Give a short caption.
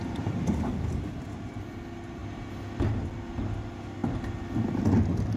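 Dennis Elite refuse truck running at the kerb while its electric bin lifts tip and lower wheelie bins.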